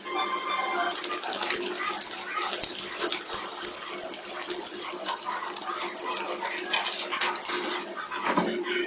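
Batter-coated bread slices frying in hot oil in a pan, a steady sizzle full of small crackles. There are occasional scrapes and clicks of a metal slotted spoon as the slices are turned.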